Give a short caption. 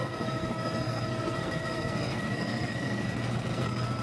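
Helicopter engine and rotor noise heard from inside the cabin in flight: a loud, steady rumble with several steady high whining tones over it.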